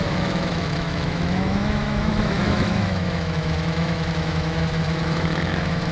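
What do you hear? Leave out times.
The aerial camera drone's motors and propellers whirring, a steady hum whose pitch wavers up and down as the craft adjusts its flight.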